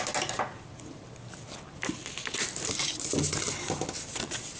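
Sticky Strip, a red-lined double-sided adhesive tape, pulled off its roll with a crackling rip right at the start. More tearing and crinkling follows as the tape and cardstock are handled, with one sharp snap about two and a half seconds in.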